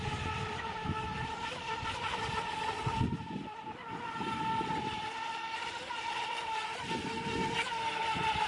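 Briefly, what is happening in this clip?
Feilun FT011 electric RC speedboat's brushless motor running at high speed, giving a steady high-pitched whine that wavers slightly as the boat carves tight circles.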